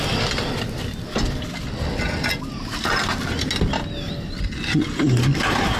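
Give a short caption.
Scattered light knocks and scrapes from handling on concrete roof tiles.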